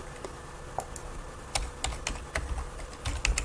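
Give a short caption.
Computer keyboard and mouse clicking.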